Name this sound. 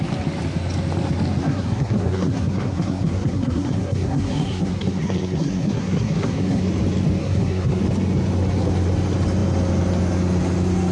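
excavator engine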